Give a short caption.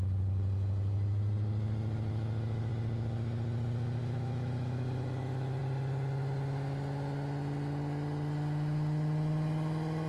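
BMW E39 M5's S62 V8 running on a chassis dyno.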